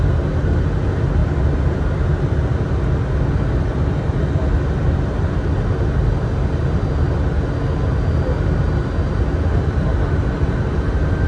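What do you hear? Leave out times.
Steady cockpit noise of a Boeing 747-400 on approach: an even rush of airflow and engine noise, with a faint high tone over it.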